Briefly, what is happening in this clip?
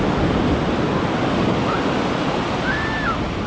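Atlantic surf breaking and washing up a sandy beach in long swells of hiss and rush.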